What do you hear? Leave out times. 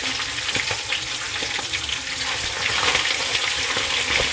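Swordfish pieces sizzling steadily as they fry in oil in a stainless steel wok.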